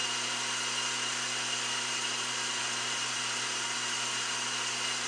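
Logan metal lathe running steadily under power feed, a boring bar taking a light two-thou finishing cut inside a cast iron chuck back plate. Heard as a steady motor hum and whir with a faint high tone above it.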